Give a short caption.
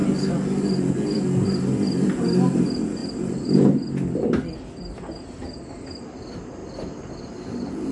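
Hummingbird wings humming as it hovers and shifts around a feeder, played back through loudspeakers.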